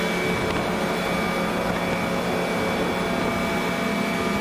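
Steady machinery drone of a ship's engines: a constant low hum with a thin high whine above it, over an even hiss.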